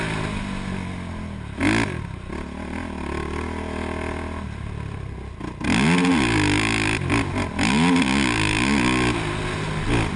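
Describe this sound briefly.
2006 Honda TRX450R quad's single-cylinder four-stroke engine being ridden hard on a dirt motocross track, revving up and falling back again and again as the throttle is opened and closed. Its pitch climbs through each burst, with several short lulls where the throttle is shut off.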